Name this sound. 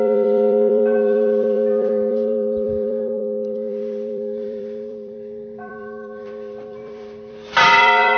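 church bell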